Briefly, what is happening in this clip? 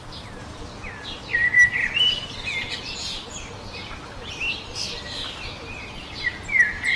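Birds chirping and singing: a steady scatter of short, high chirps.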